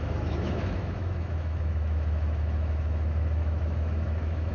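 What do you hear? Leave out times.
Small diesel locomotive's engine running under load.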